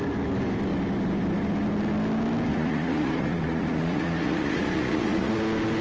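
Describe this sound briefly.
Snowmobile engine running loud while riding a snow trail, its pitch rising and falling with the throttle.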